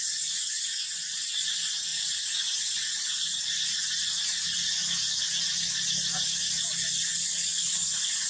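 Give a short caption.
A steady, high-pitched buzzing chorus of insects in forest, with a faint low hum that comes and goes.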